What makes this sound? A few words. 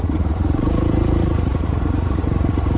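motorcycle engine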